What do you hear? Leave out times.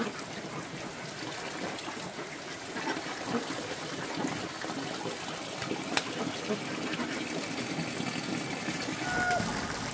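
Water trickling steadily, with small handling and footstep sounds.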